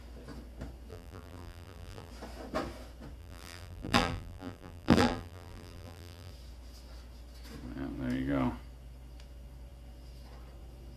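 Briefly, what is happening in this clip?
Sheet-metal lid of a SunGoldPower inverter being pried and worked off its chassis: a few separate knocks and clanks.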